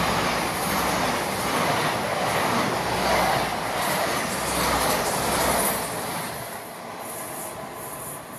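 Great Western Railway Hitachi Intercity Express Train passing through the station at speed: a loud, steady noise of wheels on rail and moving air as the coaches go by, easing off about two-thirds of the way through.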